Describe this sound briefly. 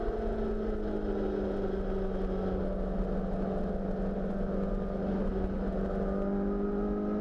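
Honda F20C 2.0-litre inline-four engine, swapped into a Mk2 Ford Escort race car, heard from inside the cabin running hard at high revs.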